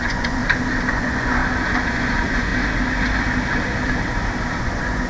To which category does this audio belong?
Soundscapes > Nature